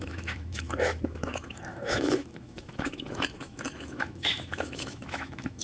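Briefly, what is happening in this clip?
Close-miked eating sounds of wide glass noodles in spicy sauce: steady wet chewing and biting with many short mouth clicks and smacks, and a few louder smacks spread through.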